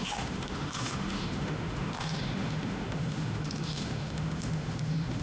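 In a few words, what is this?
fried snack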